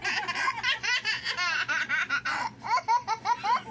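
A young child laughing hard with delight: a long string of quick, high-pitched peals of laughter with short catches of breath between.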